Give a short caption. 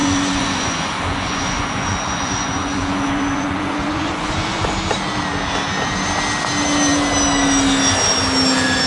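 Electric motor and propeller of a Multiplex AcroMaster Pro RC plane whining in flight.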